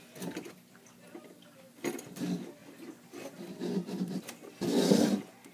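Hands rubbing and handling 8-pound test fishing line close to the microphone while tying it to a swivel: a series of irregular scraping rubs, the loudest about five seconds in.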